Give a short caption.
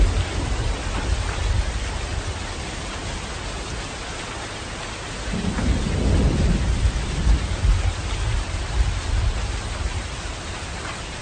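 Heavy rain pouring with rolls of thunder.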